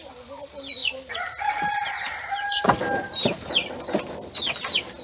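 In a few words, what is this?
rooster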